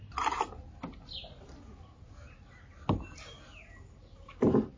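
Three short sharp knocks or clatters, the last the loudest, with faint high chirp-like sounds between them.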